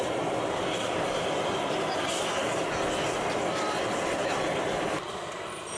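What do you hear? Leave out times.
Handheld LPG torch burning with a loud, steady rushing noise as it heats a Zhangqiu iron wok before the wok is oiled.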